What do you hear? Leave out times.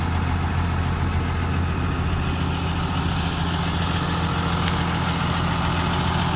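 John Deere 6930 Premium tractor's six-cylinder diesel engine idling steadily.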